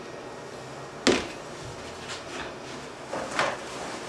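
A glass bottle set down on a kitchen counter with one sharp knock about a second in, followed by fainter handling sounds.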